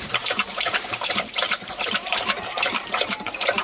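Kangal shepherd dog lapping and slurping wet mash of feed and water from a plastic bowl: a quick, irregular run of wet lapping sounds.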